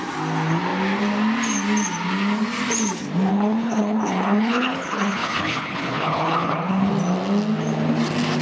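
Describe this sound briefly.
Drift cars, a Nissan Skyline among them, sliding sideways: engines revving up and down as the throttle is worked, over loud tyre squeal.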